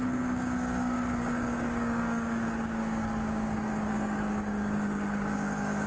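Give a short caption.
Kawasaki ER-6n's 649 cc parallel-twin engine running under way at steady cruising speed.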